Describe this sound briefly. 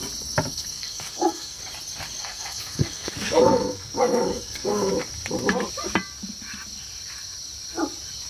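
A steady, high-pitched insect chorus runs throughout.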